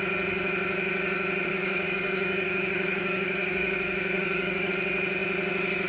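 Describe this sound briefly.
Belt-driven electric air compressor on a 10-gallon tank running steadily, its motor and single-cylinder pump holding an even pitch.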